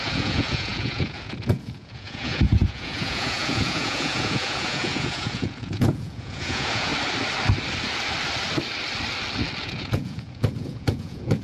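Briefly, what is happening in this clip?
Daylight aerial fireworks: a loud hissing rush in three long stretches.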